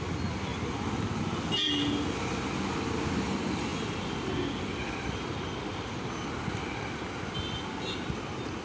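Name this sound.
traffic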